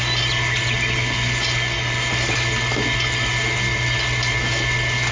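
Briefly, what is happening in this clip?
Small electric motor running steadily, belt-driving a miniature machine: a constant low hum with a thin steady whine above it. A few faint light taps sound over it.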